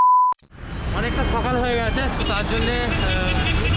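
A steady 1 kHz test-tone beep, the sound of a TV colour-bars test pattern, cuts off with a click about half a second in. Then comes steady road and traffic noise with a voice over it.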